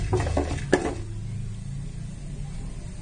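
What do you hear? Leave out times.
A perforated steel ladle scrapes and clinks against a metal pot as it stirs spices and dals sizzling in hot oil.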